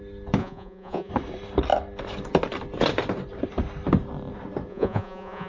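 Hands handling wiring and a rubber floor mat, pressing the mat into place: irregular taps, clicks and rustles over a faint steady hum.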